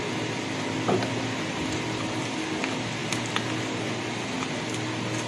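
Aluminium foil being picked at and peeled open by hand, heard as a few faint crinkles and clicks over a steady fan-like hum.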